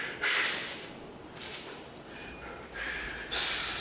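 A few sharp, forceful breaths with no voice in them, the loudest and hissiest near the end, from a bodybuilder straining to hold a most-muscular pose.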